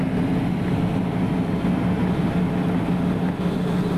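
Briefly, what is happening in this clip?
Car driving at speed, heard from inside the cabin: a steady mix of engine hum and road and tyre noise.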